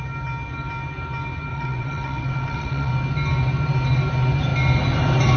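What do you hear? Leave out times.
Railroad crossing warning bell ringing steadily and evenly while the crossing signals flash.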